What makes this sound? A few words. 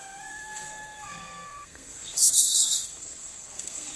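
cat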